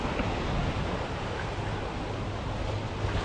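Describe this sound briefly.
Ocean surf breaking and washing up over the shallows, a continuous hiss that swells and ebbs with each wave. Wind buffets the microphone through most of it as a low, fluttering rumble.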